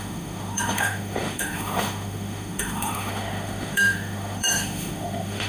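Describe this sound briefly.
Metal fork clinking against a glass salad bowl while scooping and stirring the salad: a string of light clicks.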